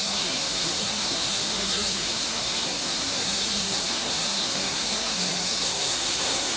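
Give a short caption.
Steady hissing hum of a large aircraft assembly hall, from ventilation and machinery.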